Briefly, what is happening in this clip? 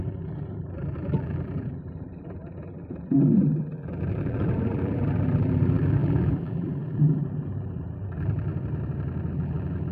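Tractor diesel engine running steadily, powering the hydraulic tipper that raises the trailer to dump its load of soil.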